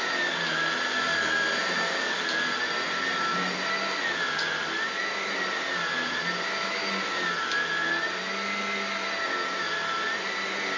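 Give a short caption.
Shark NV680 Powered Lift-Away upright vacuum cleaner running in carpet mode with its brush roll on, pushed back and forth over carpet: a steady loud motor whine with one higher tone wavering up and down.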